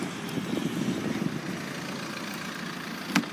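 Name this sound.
car engine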